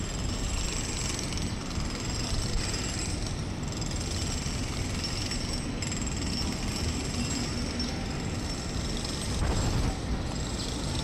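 Steady outdoor background noise, a low rumble with hiss, and a sudden louder low thump or gust about nine seconds in.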